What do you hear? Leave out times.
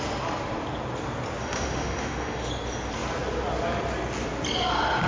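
Court shoes squeaking on a wooden indoor court floor: several short, high squeaks come and go throughout.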